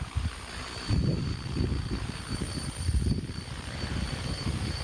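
Radio-controlled helicopter hovering with its tail rotor toward the listener. Two sounds dominate: the transmission's noise, heard as steady high tones, and a low, uneven main-rotor sound from the rotor interfering with itself.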